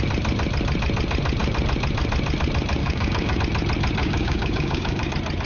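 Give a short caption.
Motorised wooden river boat's engine running steadily with a fast, even chugging.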